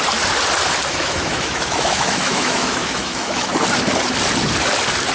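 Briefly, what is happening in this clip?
Steady rush of shallow sea water washing and lapping at the shore, mixed with wind on the microphone.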